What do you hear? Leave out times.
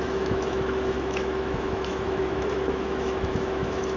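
Wet squishing of rice and curry being mashed and scooped by hand, with small sticky clicks of fingers and mouth while eating.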